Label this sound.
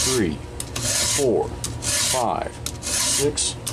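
chainsaw file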